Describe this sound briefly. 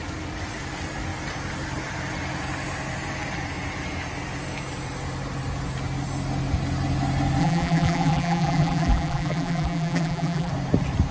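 2005 Cadillac XLR's 4.6-litre Northstar V8 idling steadily, its exhaust growing louder toward the rear of the car.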